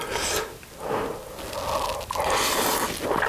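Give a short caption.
Close-miked eating of japchae, Korean glass noodles stir-fried with beef and vegetables: chewing with many small mouth clicks throughout.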